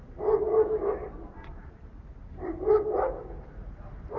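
A dog barking in drawn-out calls, three times about two seconds apart.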